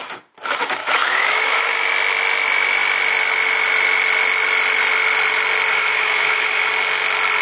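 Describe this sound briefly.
Electric jigsaw cutting across a wooden 2x2.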